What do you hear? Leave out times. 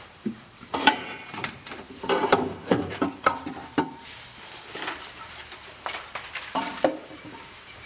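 Rear muffler being worked off its rubber hangers and lowered from under the car: irregular metal clanks and knocks with short scraping sounds.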